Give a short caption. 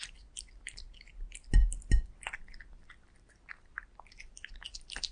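A black cat chewing wet cat food mixed with egg yolk from a glass plate: wet, crackling chewing in bursts.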